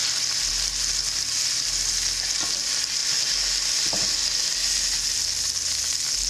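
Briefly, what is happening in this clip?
Pork chops sizzling in a ceramic nonstick skillet, a steady frying hiss. A few light clicks come through as metal tongs lift the chops out of the pan.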